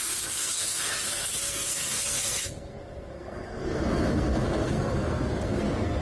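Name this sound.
hiss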